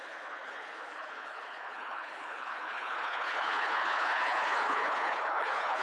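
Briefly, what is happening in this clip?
Road traffic passing on a wet road: several cars go by one after another, each a swell of tyre hiss that rises and fades away.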